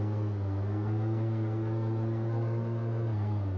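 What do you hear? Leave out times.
Airboat engine and propeller running at speed.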